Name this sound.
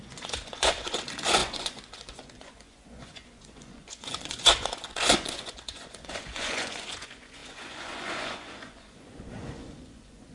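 card pack wrapper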